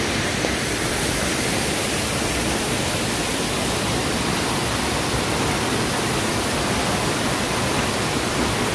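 Stream water rushing steadily over rock steps and small falls.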